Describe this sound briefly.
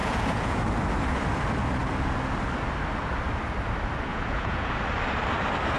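City street traffic: cars driving past one after another, each swelling and fading, over a low wind rumble on the helmet-mounted microphone.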